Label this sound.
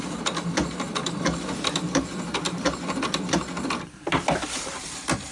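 sewing machine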